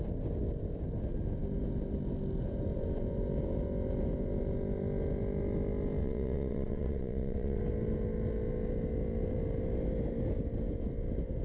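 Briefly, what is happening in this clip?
Motorcycle engine running at a steady highway cruise, heard from the rider's seat.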